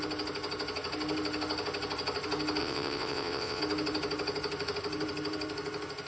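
An end mill on a milling machine cutting the face of a metal casting in a finishing pass: a steady, fast rhythmic chatter of the cutter teeth over the motor's running sound.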